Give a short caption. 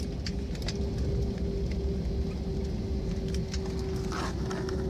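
Airliner cabin noise during the rollout after landing: a steady low rumble of the engines and the wheels on the tarmac, with a constant hum. Scattered clicks and rattles from the cabin.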